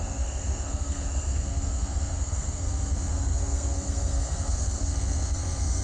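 Low, steady rumble of a distant diesel-led freight train approaching, growing slightly louder toward the end. The lead locomotive is Norfolk Southern GE ES44AC 8025. A steady high insect buzz runs underneath.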